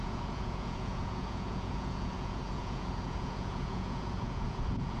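Diesel locomotive engine idling at a standstill, a steady low rumble, with a few low knocks near the end.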